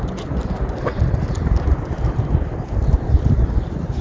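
Footsteps on a concrete footpath while walking two huskies on leads, an irregular run of soft low thuds with a few faint light clicks.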